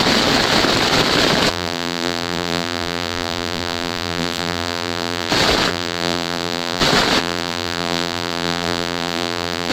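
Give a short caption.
Steady rain falling on an umbrella and a wet road, a dense even hiss with scattered single drop taps.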